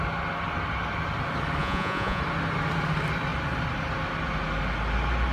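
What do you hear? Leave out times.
Steady rumble of road traffic.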